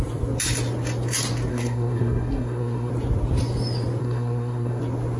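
Steady low hum with two brief sharp rustling clicks, about one second and one and a half seconds in.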